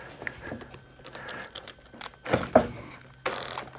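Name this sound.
drill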